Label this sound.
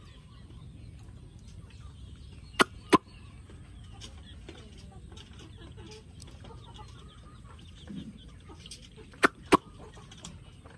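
chicken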